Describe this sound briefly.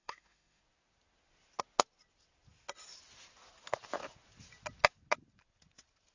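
Kitchen knife chopping ginger and lemongrass on a wooden chopping block cut from a tree trunk.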